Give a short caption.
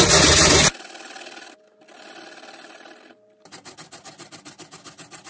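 Raw potato being grated by hand on the fine side of a metal box grater.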